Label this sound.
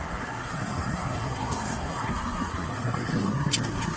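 boat engine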